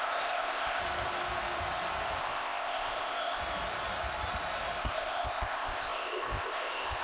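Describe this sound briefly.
Basketball being dribbled on a hardwood court under a steady din of arena crowd noise.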